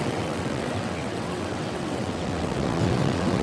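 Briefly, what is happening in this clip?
Ocean surf.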